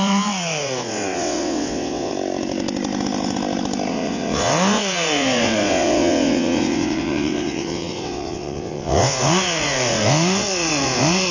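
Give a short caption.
Stihl MS 661 C two-stroke chainsaw with a 63 cm bar cutting through a walnut trunk at full throttle.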